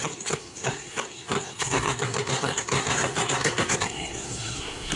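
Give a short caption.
Large kitchen knife chopping a red onion on a wooden cutting board.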